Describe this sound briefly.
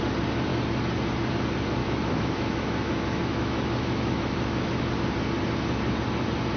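Steady drone of running marine machinery in a ship's engine room, with several constant low hum tones.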